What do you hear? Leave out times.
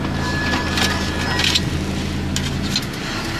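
Car cabin sound while driving slowly: a low engine hum, with light clicks and rattles scattered through it.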